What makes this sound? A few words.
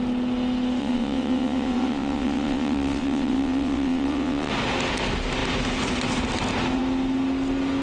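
car engine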